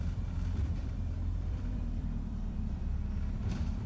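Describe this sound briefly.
ADL Enviro350H bus engine running, heard from inside the bus.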